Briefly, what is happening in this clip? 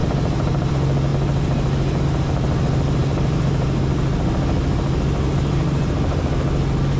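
Helicopter in flight: a loud, steady drone of engine and rotor with a strong constant low hum.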